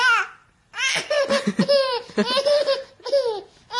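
A baby laughing hard in a string of short, high-pitched bursts, with a brief break about half a second in.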